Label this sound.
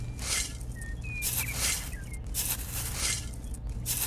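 shovel digging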